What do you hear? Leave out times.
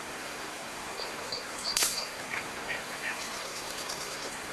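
Dry sticks clacking and snapping as kindling is laid in a stone fire ring: a dozen or so sharp, scattered cracks and knocks. Under them runs a steady rush of stream water, with a few short bird chirps.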